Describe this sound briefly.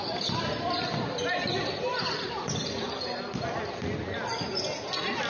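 A basketball game on an indoor court: the ball bouncing on the wooden floor amid overlapping voices of players and onlookers calling out, with no clear words.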